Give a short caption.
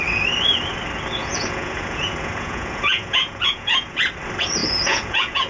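A faint wavering whistle.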